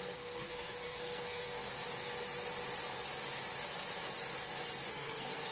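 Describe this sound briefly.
Sawmill saw running and cutting through a log as it is fed past the blade on a hand-pushed carriage. It makes a loud, steady machine noise with a strong hiss.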